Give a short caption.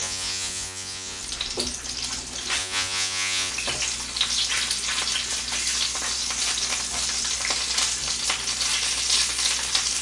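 Frozen king-size dumplings sizzling in oil in a frying pan, a steady hiss with small crackles, as they are turned with chopsticks.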